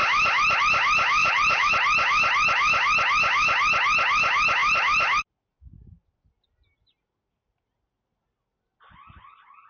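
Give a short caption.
Security intrusion alarm siren sounding a rapid, repeating warble, set off by opening a protected door while the system was still armed.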